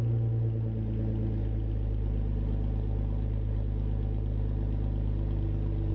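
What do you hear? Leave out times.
BMW E46 323ci's 2.5-litre straight-six starting from cold through a muffler-deleted exhaust, a straight 3-inch pipe in place of the rear muffler.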